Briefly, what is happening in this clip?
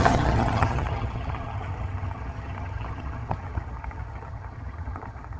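A car driving slowly over loose gravel.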